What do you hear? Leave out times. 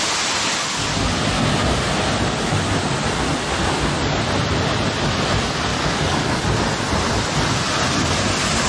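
Waterfall: a steady rush of water falling onto rock and into a pool.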